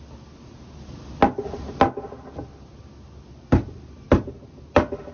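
Hammer blows driving a new wooden rim joist board edgeways into its slot: two strikes, a pause, then three more, each a sharp knock with a short ring. The board is not seating well on this first attempt.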